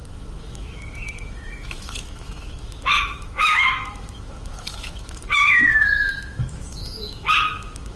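A dog barking about four times, with one bark trailing off into a falling yelp, over a steady low background rumble.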